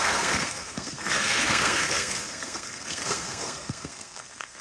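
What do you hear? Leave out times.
Steady rain falling on wet ground.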